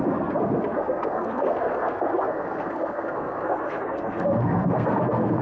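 Muffled underwater bubbling and gurgling, typical of scuba divers' exhaled air, with a louder rush of bubbles about four and a half seconds in.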